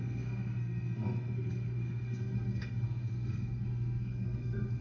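A steady low hum that does not change, with a few faint clicks scattered over it.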